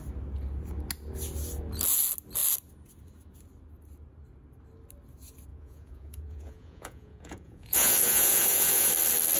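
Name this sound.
electric ratchet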